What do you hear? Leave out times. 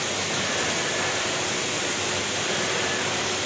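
Steady, even roar of machinery noise in a large exhibition hall, with no breaks or rhythm. It starts abruptly at a cut and holds at one level.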